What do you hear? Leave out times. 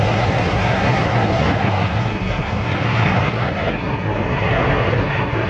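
Ilyushin Il-76 freighter's four turbofan engines at takeoff power as it rolls out and climbs away.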